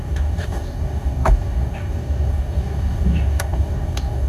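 A few faint, sharp clicks, the loudest about one and a half seconds in, from a hand working the trunk-lid trim and micro switch of a Mercedes SL.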